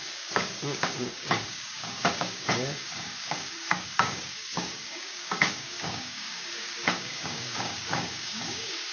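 Shrimp sizzling in a garlic, oil and lemon-juice sauce in a nonstick frying pan while a wooden spoon stirs them, scraping and knocking against the pan about once or twice a second over the steady sizzle.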